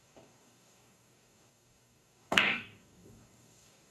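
Pool ball impact: a faint knock just after the start, then one loud, sharp clack about two and a half seconds in that rings briefly.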